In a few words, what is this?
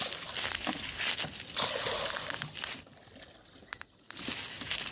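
water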